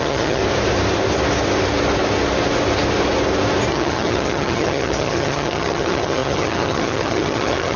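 Low steady hum with a few faint clicks as the push buttons on a BGA rework station's temperature controller are pressed to change its set value.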